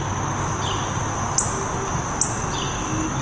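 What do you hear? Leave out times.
Woodland insect chorus: crickets keep up a steady high-pitched drone.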